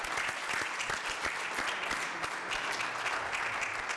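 Applause: a chamber full of legislators clapping steadily.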